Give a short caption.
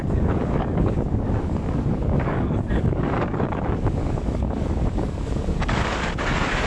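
Wind rushing over the microphone of a moving motorbike or scooter, a steady noise with road and traffic sound underneath.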